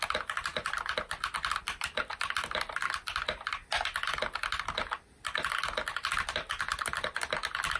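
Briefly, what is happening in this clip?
Fast, continuous typing on a Kemove Snowfox 61 mechanical keyboard fitted with lubed and filmed Banana Split linear switches.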